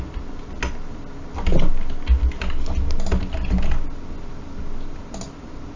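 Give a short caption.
Typing on a computer keyboard.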